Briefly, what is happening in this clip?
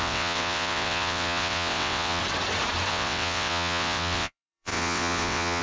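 Heavy rain pouring down in a dense, steady hiss.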